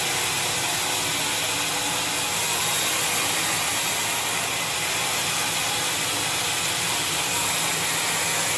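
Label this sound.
sawmill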